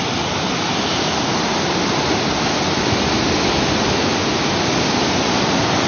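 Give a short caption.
Muddy floodwater rushing through a culvert under a concrete road bridge.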